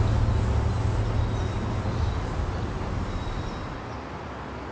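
Low rumble of a passing vehicle, fading away.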